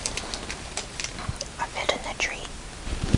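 Soft whispering with light clicks and rustles, and one sharp knock about three seconds in.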